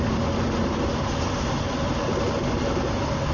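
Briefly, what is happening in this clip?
Steady low rumble of wind on a camera microphone muffled by makeshift windproofing.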